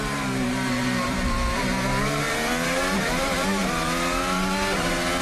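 Onboard sound of a Red Bull RB14 Formula 1 car's 1.6-litre turbocharged V6 hybrid engine, picked up by the car's own microphone. The engine note drops as the car brakes and downshifts for a chicane, then rises through the gears in a series of upshifts as it accelerates away.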